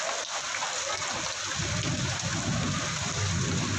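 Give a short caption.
Heavy rain pouring down and splashing on pavement, a steady dense hiss.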